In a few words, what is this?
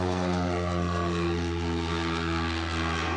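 propeller airplane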